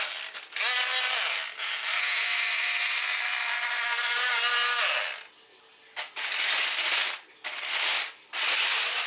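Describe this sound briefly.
Tyco Monster Traxx RC toy's electric drive motors and gearboxes whirring in repeated short bursts as it is driven in starts and stops, running on its high setting with a fully charged battery.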